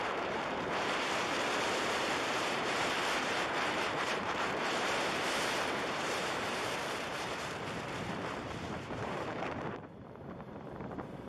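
Wind rushing over the microphone of a camera on a moving ATV, mixed with the machine's running and rolling noise on a gravel road; the rush eases for about two seconds near the end, then comes back.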